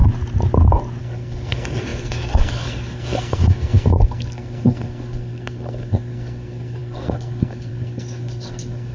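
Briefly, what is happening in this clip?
A Staffordshire bull terrier chewing a hollow marrow bone up close: bursts of sharp crunches and clicks of teeth on bone, with quieter spells between.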